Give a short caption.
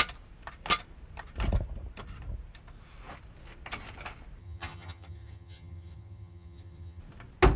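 Metal clanks, taps and knocks from hand work on a truck's front suspension.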